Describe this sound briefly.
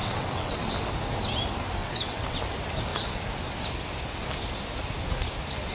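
Small birds chirping now and then over outdoor background noise.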